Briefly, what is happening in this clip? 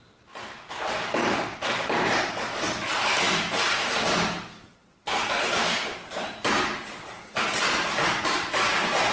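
A tabby cat biting and pawing at a brown paper bag, crinkling and rustling the paper in repeated bursts.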